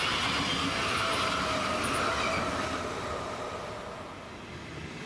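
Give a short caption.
Two electric trains pass in turn. First a Stadler KISS double-deck electric multiple unit goes by with a whine of gliding motor tones.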